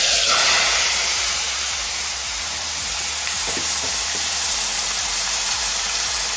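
Marinated mutton sizzling loudly in hot oil in a pressure cooker, a steady hiss that flares briefly about half a second in.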